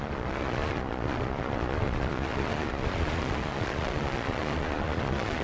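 Strong hilltop wind buffeting the microphone: a loud, steady rush of wind noise.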